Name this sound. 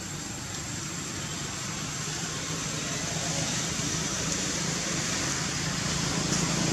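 background noise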